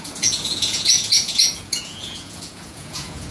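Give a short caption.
Fischer's lovebirds chirping.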